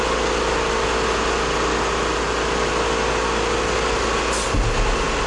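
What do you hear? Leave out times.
Shop air compressor running steadily as it catches up, refilling its tank: a continuous mechanical drone with a steady hum.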